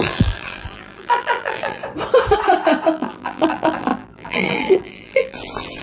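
A person laughing in short, irregular bursts; about five seconds in it cuts off and gives way to a steady hiss.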